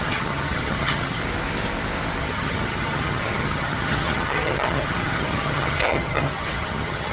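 Sharp metal clanks and knocks from tools and parts in a car's engine bay during engine removal. There are a few spaced-out clanks, the loudest about halfway through, and one rings briefly, over steady background noise.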